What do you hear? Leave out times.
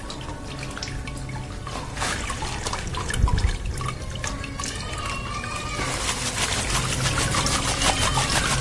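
Water sprinkled over burnt circuit-board pieces in a cloth filter, trickling and dripping through.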